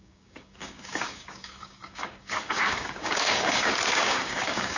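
Large paper pages of a big book rustling as a page is lifted and turned: a few light ticks and rustles at first, then a loud rustle from about three seconds in.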